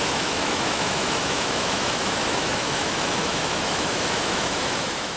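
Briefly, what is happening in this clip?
Small mountain waterfall cascading down a rocky, mossy slope.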